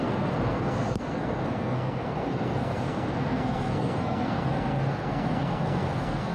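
Steady city street traffic noise, with a single sharp click about a second in.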